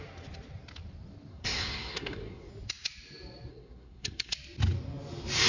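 Small sharp clicks and ticks as hands work a wire and the small plastic parts of an automotive connector: a rubber seal and a terminal going onto the wire end. A hissing rush starts suddenly and fades away twice, once about one and a half seconds in and again, louder, near the end.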